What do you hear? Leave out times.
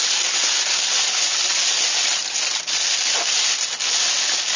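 Clear plastic packaging crinkling and crackling as a camera lens is unwrapped by hand.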